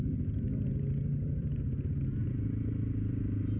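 CFMOTO quad's engine running under way across a dirt lot, its pitch easing down a little about halfway through as the throttle comes off.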